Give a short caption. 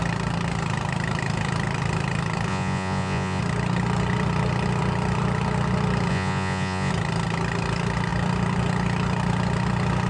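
Motorised rice threshing machine running steadily, its engine driving the threshing drum while sheaves of rice are fed in by hand.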